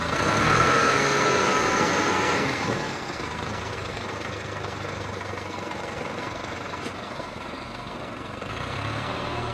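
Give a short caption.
Fendt Xylon tractor's diesel engine running at low revs as the tractor drives slowly forward, heard from inside the cab.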